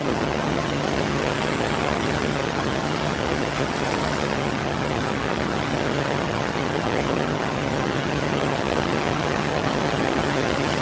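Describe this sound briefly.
Baltic Sea surf: waves breaking and washing in along the shore as a steady rushing noise, with a sharper hiss of breaking water now and then.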